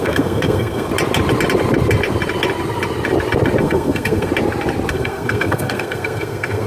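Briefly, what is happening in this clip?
Electric shuttle cart driving along a concrete path.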